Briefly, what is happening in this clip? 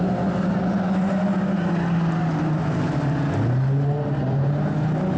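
Several stock car engines running together as the cars race round the oval.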